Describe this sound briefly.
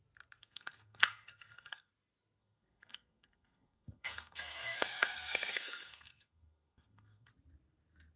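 Plastic clicks and snaps as a Logitech M185 wireless mouse's shell is handled and pried open.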